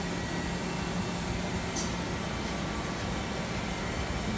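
Steady hum of a powered-up Mazak Multiplex 6200Y CNC lathe standing at idle, with a low constant drone. A faint tick about two seconds in.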